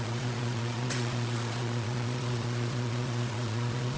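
Steady electrical hum, a low buzz with higher overtones, over a faint hiss, with one faint click about a second in.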